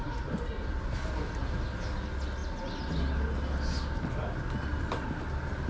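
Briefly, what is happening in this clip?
Background sound of a narrow street walked through on foot.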